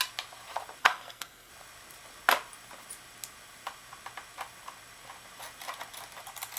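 Plastic memory-bay cover on the underside of an HP Compaq Presario V5000 laptop being fitted back into place with a series of sharp clicks and knocks, the loudest about two seconds in. Lighter ticking follows as a small Phillips screwdriver works the cover's retaining screw.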